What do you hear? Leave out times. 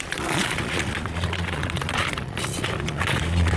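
Plastic packaging crinkling and rustling in irregular bursts, as a bag of dry cat food is handled.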